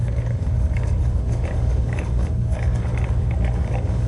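Hand crank drill being turned, driving a 3/16-inch bit down into a balsa wood block: faint, irregular ticking and crunching from the gears and the cutting bit, over a steady low hum.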